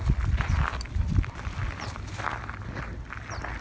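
Footsteps of a person and a dog shuffling on gravel, with a few short sharp clicks.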